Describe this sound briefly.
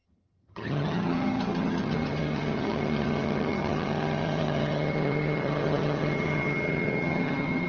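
Upright vacuum cleaner switched on.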